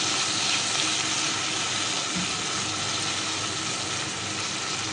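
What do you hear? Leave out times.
Diced chicken frying in hot oil in a wok, a steady sizzle, while it is stirred with a silicone spatula.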